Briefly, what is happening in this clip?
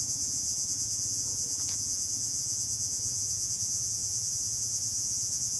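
Steady, loud, high-pitched insect chorus from the mangrove forest, an even buzzing drone that does not break.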